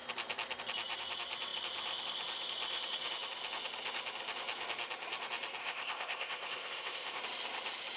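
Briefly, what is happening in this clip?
Old Sedcon garage door opener motor driving a wet grindstone through reduction pulleys and belts, running with a fast, even rattle.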